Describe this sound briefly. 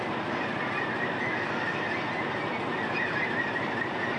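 A steam locomotive and its train running past.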